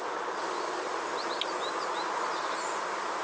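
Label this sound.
bird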